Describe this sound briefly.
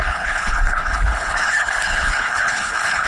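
Skis and snowboards shuffling and scraping over packed snow in a chairlift line, with scattered light clicks, over a faint steady hum.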